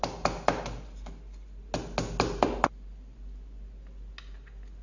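Sharp light taps of small hard objects, about ten within three seconds in two quick runs, then only a few faint clicks.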